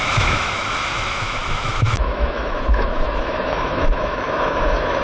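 Whitewater rapids rushing and crashing around a kayak, picked up close by an action camera with wind buffeting its microphone and scattered low thumps of water against the boat. About one and a half seconds in, the sound abruptly turns duller.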